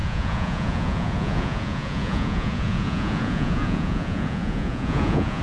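Strong sea wind buffeting the microphone over ocean surf washing onto a sand beach.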